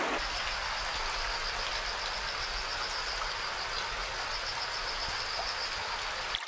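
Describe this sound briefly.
Outdoor ambience: a steady rushing hiss.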